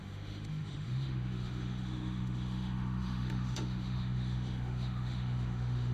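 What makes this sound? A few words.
birds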